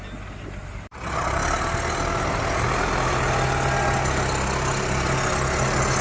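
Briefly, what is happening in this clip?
Diesel tractor engines running hard under heavy pulling load: a Mahindra 575 DI XP Plus and a New Holland 3630 straining to drag a loaded sand trolley.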